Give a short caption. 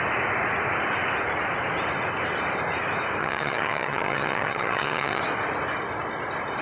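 Heavy rain with hail pelting corrugated tin roofs and a flooded yard: a steady, dense hiss of countless small impacts.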